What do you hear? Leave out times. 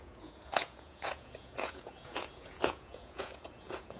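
Close-miked mouth sounds of someone eating rice with garlic chicken: chewing and biting with sharp, crunchy clicks.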